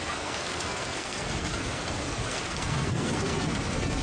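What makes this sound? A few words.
rain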